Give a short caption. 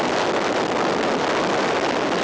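Steady wind roar on the microphone of a moving BMW F650 motorcycle, with the bike's engine running under it at an even speed.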